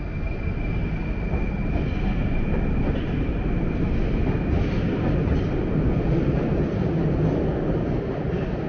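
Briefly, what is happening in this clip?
Moscow Metro train pulling out of the station and running away down the tunnel.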